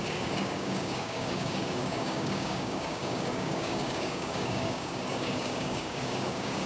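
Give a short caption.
Heavy rain falling steadily on trees and the ground, a loud, even hiss without let-up.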